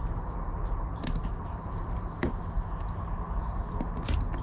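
Hot-staple plastic welder worked against a plastic trim piece: three sharp clicks, roughly a second or two apart, the last the loudest, over a faint steady low hum.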